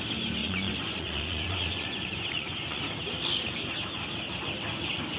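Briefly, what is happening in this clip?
A large flock of young chicks peeping all at once, a dense, unbroken chorus of high-pitched cheeps.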